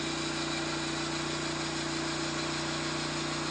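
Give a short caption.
Engine of a Vallee Green Monster Wide portable band sawmill running steadily under load as the band blade cuts through a 48-inch maple log.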